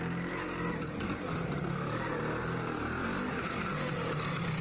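A 1978 Vespa PX 200 E scooter's two-stroke single-cylinder engine running as the scooter is ridden up toward and past the camera. The engine note dips and picks up again about halfway through.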